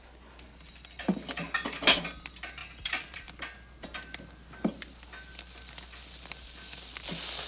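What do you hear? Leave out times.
Wood fire crackling in a fireplace: scattered pops and snaps.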